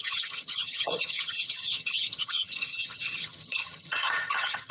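A utensil is stirred quickly through an oil-and-lemon dressing in a glass mixing bowl. It makes rapid scraping strokes and light clinks against the glass.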